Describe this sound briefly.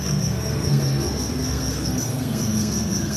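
Insect chirping.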